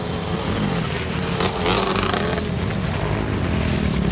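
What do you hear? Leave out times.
Motocross dirt bike engines revving and running as the bikes ride through a muddy track.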